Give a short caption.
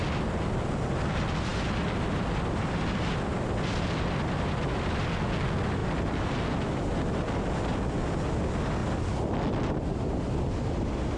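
Wind rushing over the microphone, with tyre and road noise from a Zero electric motorcycle riding at highway speed.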